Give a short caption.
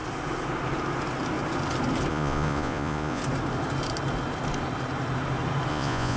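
A car running.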